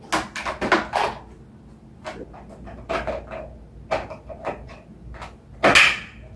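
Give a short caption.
Hard plastic parts of a fan clicking and knocking as the six-blade propeller is handled and pushed onto the motor hub.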